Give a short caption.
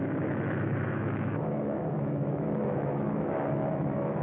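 Motor engines running.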